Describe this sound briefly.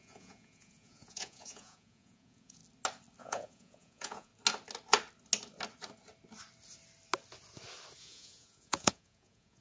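Irregular clicks, taps and short rustles of hands handling a plastic humidifier close up.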